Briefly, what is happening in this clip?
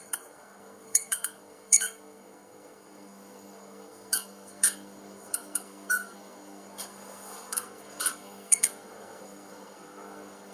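A small squeaky ball being chewed by a Jack Russell-type terrier: short, high squeaks in quick bursts.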